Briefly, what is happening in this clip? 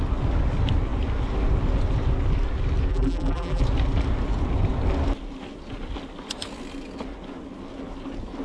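Bicycle being ridden along a road.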